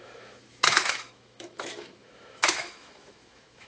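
Handgun magazines being set down onto a pile of pistols and magazines and clacking against each other: a loud clatter about a second in, another near three seconds, and a few lighter knocks between.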